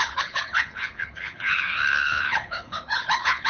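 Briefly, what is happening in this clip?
A husky vocalizing in high, wavering whines and yowls that come and go, over a dense run of sharp clicks.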